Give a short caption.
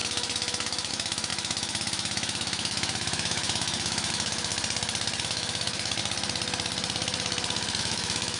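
Mahindra Yuvraj NXT mini tractor's single-cylinder diesel engine running steadily under load while it pulls a rotavator through the soil.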